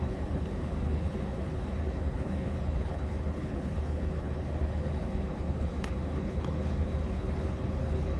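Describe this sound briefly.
Jet airliner cabin noise with the engines running at low power while the plane stands or taxis: a steady low rumble and hiss with a faint steady hum.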